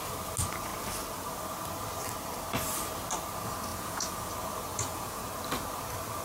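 Small plastic Lego pieces clicking and tapping as fingers handle them and press them together: about seven short, sharp clicks spread out, the loudest under half a second in, over a faint steady hum.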